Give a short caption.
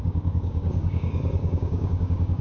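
Honda CB500F parallel-twin engine running at low revs with an evenly pulsing exhaust note, the motorcycle rolling slowly over cobblestones.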